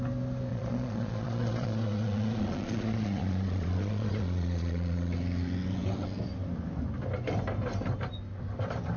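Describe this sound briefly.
Hydraulic excavator's diesel engine running under load as the bucket pushes and scrapes loose soil and rock, with scattered knocks and clanks of stone and steel.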